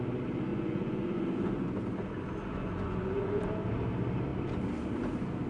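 Vehicle engine running steadily in slow stop-and-go traffic, heard from inside the cabin as a low, even drone.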